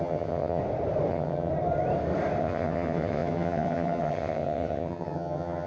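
Motorcycle and car engines running as the vehicles move slowly up a ramp inside a concrete multi-storey parking garage, a loud steady mix of engine notes.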